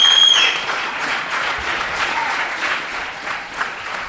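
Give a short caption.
Audience applauding steadily after a stage performance.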